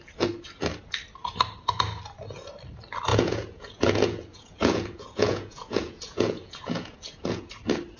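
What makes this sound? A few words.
ice chewing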